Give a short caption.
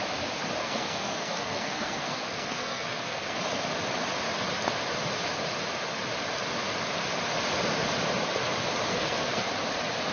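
Small waves washing and lapping onto a flat, rocky lakeshore.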